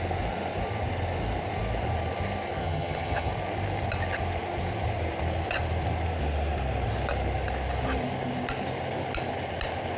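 Metal spoon scraping and clinking against a glass bowl and pan rim as cooked rice is spooned into a hot pan, over a steady quiet sizzle of frying. The sharp clinks come several times from about three and a half seconds in.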